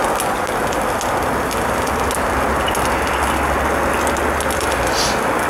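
Small wood fire in a camp stove crackling faintly: a steady hiss with scattered soft pops.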